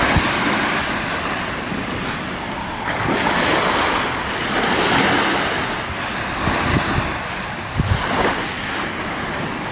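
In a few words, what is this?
sea waves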